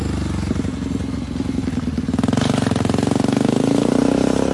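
Small engine running under way, its rapid firing pulses growing louder about two and a half seconds in, then cut off abruptly.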